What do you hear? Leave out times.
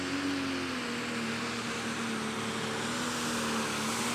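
John Deere Pro Stock pulling tractor's turbocharged diesel engine running flat out under load as it drags the weight-transfer sled.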